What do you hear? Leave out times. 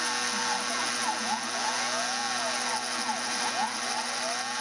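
A 30-year-old Foredom flexible-shaft tool, used as the spindle of a home-built Arduino/GRBL CNC mill, runs with a steady whine. Over it the mill's stepper motors sing.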